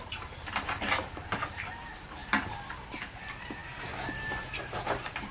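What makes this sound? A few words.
bird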